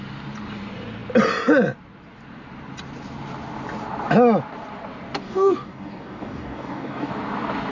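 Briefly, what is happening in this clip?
A man coughing and clearing his throat in a few short, loud bouts, the reaction to the burn of a very hot, spicy chicken sandwich, over a steady low background hum.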